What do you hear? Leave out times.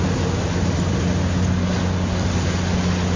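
GVB ferry's engine running at the pier, a steady low hum, over a hiss of wind and water.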